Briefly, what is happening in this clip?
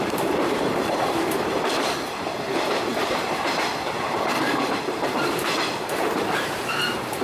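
JR 415 series electric train running at speed, heard from inside the carriage: a steady rumble of wheels on rail, with repeated clicks as the wheels pass over rail joints.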